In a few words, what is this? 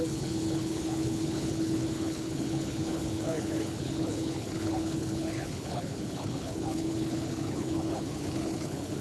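aircraft engine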